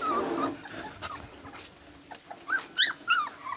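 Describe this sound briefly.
Dogs whining.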